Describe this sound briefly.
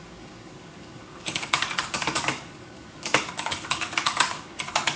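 Typing on a computer keyboard.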